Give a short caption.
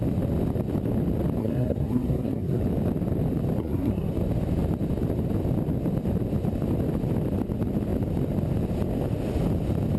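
BMW F650GS motorcycle riding at steady road speed: a constant rumble of wind buffeting the bike-mounted microphone over the engine.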